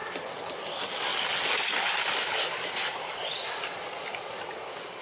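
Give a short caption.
Dry leaf litter rustling and crackling under a young macaque moving across the forest floor.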